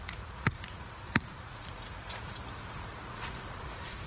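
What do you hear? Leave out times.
A hammer striking a steel ground stake to drive it in and anchor an inflatable water slide's tie-down rope.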